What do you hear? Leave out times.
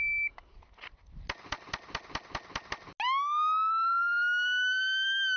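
Police car siren sounding, cycling between long wails that rise and fall slowly in pitch and stretches of fast pulsing.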